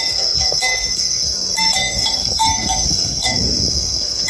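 Steady high-pitched insect chorus, with short chirping notes repeating over it every half second or so and a faint low rumble underneath.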